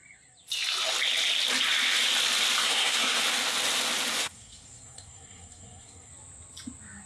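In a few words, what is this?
water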